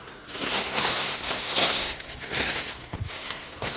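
Tissue wrapping paper crumpling and rustling as it is handled, mixed with the rustle of the jersey fabric being unfolded. It comes in irregular bursts, loudest in the first two seconds.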